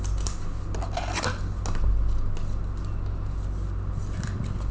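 Trading cards and their plastic pack being handled: soft rustling and sliding of card stock, with a few sharp clicks, the sharpest about one and a half seconds in.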